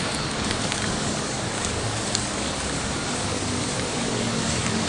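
Motor vehicle engine running steadily: a low hum with road noise over it.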